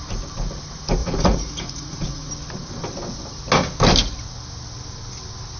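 A bunch of keys jangling and scraping at a car door's lock and handle, with light clicks, then two sharp metallic clicks a moment apart about three and a half seconds in.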